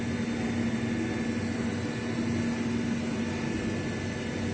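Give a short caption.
Steady hum of machine-shop machinery with a constant low drone.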